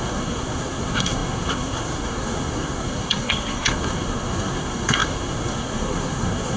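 A handful of short, sharp plastic clicks and taps as a watchmaker's white plastic oil pot and its lid are picked up and lifted off the bench. The loudest pair of clicks comes about three and a half seconds in, with another small cluster near the end.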